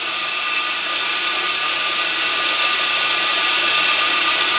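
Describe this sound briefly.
Belt grinder grinding the flats of a forged Damascus steel billet, a loud steady hissing grind.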